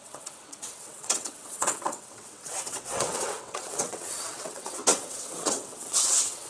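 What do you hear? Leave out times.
Scattered clicks, taps and rustling from handling around a parked motor scooter, with the engine not running.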